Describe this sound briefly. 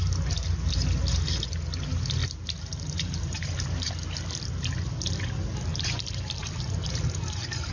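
Small fish being rubbed and scrubbed by hand against a wet concrete floor to scrape off their scales: a dense, irregular run of short wet clicks and splashes.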